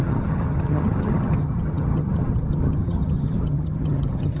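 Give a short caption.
Steady low rumble of a Chevrolet Camaro driving, engine and road noise recorded by a dashcam inside the car.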